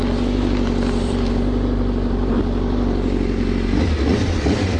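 Honda CBR1000RR-R's inline four-cylinder engine idling steadily while it warms up; about four seconds in the sound turns rougher and uneven.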